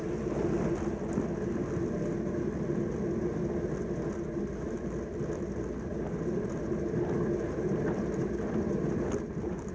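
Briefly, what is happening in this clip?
Steady rush of wind on the microphone mixed with the tyre rumble of a track bicycle riding at race speed. It runs unbroken, its loudness rising and falling a little.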